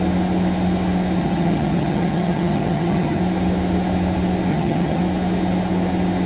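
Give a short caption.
Bosch Serie 4 front-load washing machine spinning its drum with a steady motor hum.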